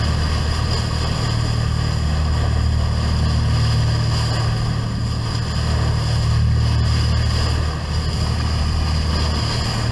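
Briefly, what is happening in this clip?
Boat under way: the engine runs with a steady low hum while the bow wave rushes and splashes along the hull and wind buffets the microphone.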